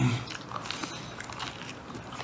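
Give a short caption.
A man chewing a mouthful of deep-dish pizza, with faint wet mouth clicks throughout.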